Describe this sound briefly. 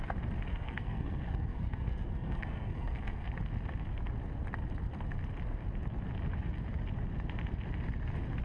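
Steady wind buffeting on a moving action camera's microphone during a mountain-bike ride, mixed with the rolling noise of the bike's tyres on gravel and dirt trail.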